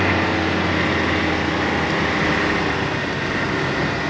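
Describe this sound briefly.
A vehicle engine running steadily while driving.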